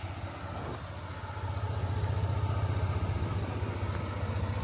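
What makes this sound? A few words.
truck engine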